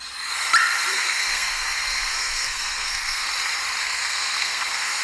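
Field recording of a Short-tailed Nighthawk giving two short calls, about 4.5 seconds apart, over a steady background hiss.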